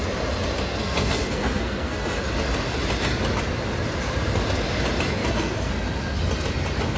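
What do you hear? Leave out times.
Double-stack container train rolling past close by: a steady rumble of steel wheels on rail, with frequent clicks as the wheels cross rail joints.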